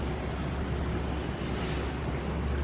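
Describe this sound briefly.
Steady rushing and humming of saltwater aquarium pumps and circulating water, with a low rumble underneath.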